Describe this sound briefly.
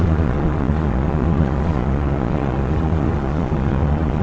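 Steady low rumble of a ship or boat diesel engine heard across the harbour water.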